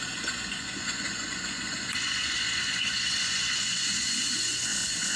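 Circuit-bent Homedics Sound Spa SS-2000 sound machine putting out a glitched, pitch-bent hiss with crackle and faint steady tones. A sharp click comes a little over one and a half seconds in, after which the noise is slightly louder.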